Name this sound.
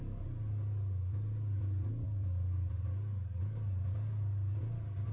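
UTV engine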